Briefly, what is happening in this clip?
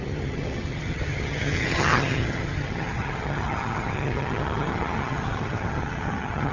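Road traffic noise: a steady rumble of cars.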